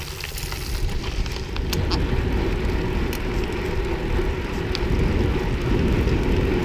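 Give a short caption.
Wind rumbling over the microphone of a moving bicycle, with tyre noise on the path; the rumble swells and eases.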